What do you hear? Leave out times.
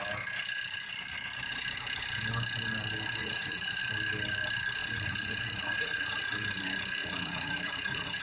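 A steady, high-pitched background drone made of several held tones, unchanging throughout, with faint low murmuring underneath at times.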